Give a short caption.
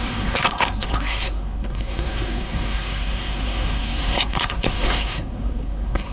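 A knife cutting into a packed purple dome.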